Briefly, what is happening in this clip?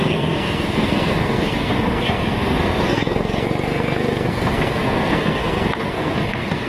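Go-kart engine heard from on board the kart, revving up and down as it is driven hard around the track, with the tyres squealing briefly several times through the corners.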